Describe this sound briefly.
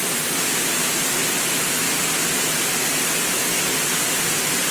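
Steady, unbroken rush of a river pouring over a low waterfall and through the rapids below it, with most of its energy in a bright hiss.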